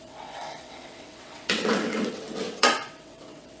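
Kitchenware being handled: about a second of clattering and scraping past the halfway point, ending in a sharp clink, as a glass bowl of cut strawberries is taken up to be tipped into the Thermomix.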